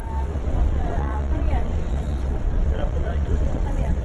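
A boat engine idling with a steady low rumble, with faint voices of people around the lock.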